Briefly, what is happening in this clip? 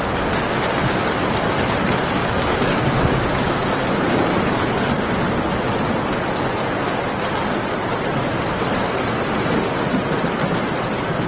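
Steady rain.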